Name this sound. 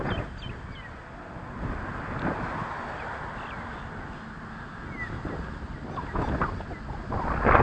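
quadcopter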